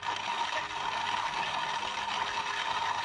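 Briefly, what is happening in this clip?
Hand-cranked box coffee grinder grinding beans: steady grinding from the turning crank.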